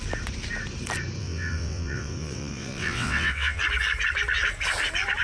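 Domestic ducks quacking in a rapid, dense series from about halfway in. Before that there is a low steady rumble with a few short bird chirps.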